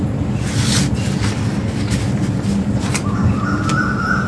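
Paper rustling and creasing as a sheet of paper is folded by hand, with a brief crinkle about a second in. A steady low background rumble runs underneath, and a drawn-out higher tone comes in about three seconds in.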